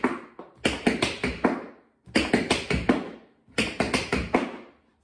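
Tap shoes dancing repeated Maxie Ford steps (jump, shuffle, jump, toe) at a quickened pace: clusters of four to six sharp taps about every one and a half seconds.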